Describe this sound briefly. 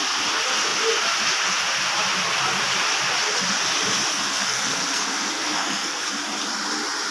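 Torrential rain pouring down in a steady, even hiss.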